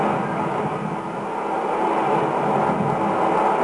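Sea waves breaking on the shore, a steady rushing noise that dips briefly about a second in.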